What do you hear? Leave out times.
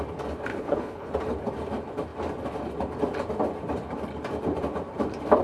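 LG front-loading washing machine's drum tumbling a load of laundry in a lot of water: wet clothes splashing and water sloshing, with many small irregular thuds. It comes in suddenly out of quiet and runs as one long tumble.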